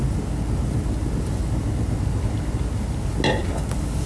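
Mostly quiet room tone with a faint click just after the start, then a short muffled splutter about three and a half seconds in from a man with his hand over his mouth, reacting to a mouthful of snack and Coca-Cola.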